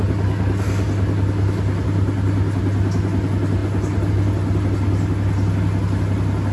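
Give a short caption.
Front-loading washing machine running a wash phase: a steady low hum as the drum tumbles the laundry through water.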